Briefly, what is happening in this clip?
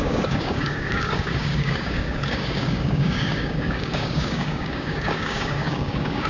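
Wind buffeting the microphone over choppy sea water.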